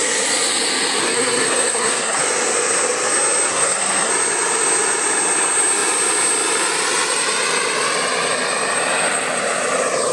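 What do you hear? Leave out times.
Home-built turbocharger jet engine running continuously: a loud rushing roar with a steady high-pitched turbine whine over it. The tone of the roar shifts a little now and then.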